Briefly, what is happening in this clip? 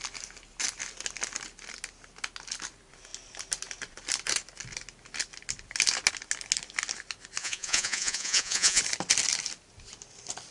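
Plastic blind-bag packet being handled, torn open and crinkled by hand.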